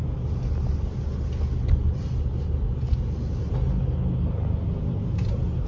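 A car running, heard from inside the cabin as a low steady rumble while it is driven slowly into a garage.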